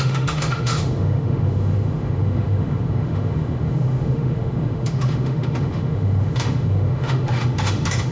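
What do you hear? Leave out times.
A rubber V-belt being worked by hand onto the motor pulley and flywheel of a riveting machine.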